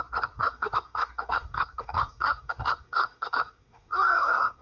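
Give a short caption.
A partridge calling.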